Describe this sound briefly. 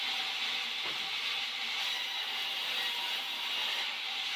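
Band sawmill blade cutting lengthwise through a pine log: a loud, steady, high-pitched rushing noise from the saw running in the wood.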